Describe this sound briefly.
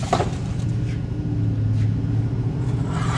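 Chainsaws being lifted and slid off a workbench.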